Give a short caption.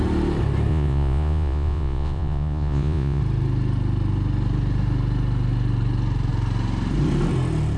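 Brixton Cromwell 125's single-cylinder engine running on the move.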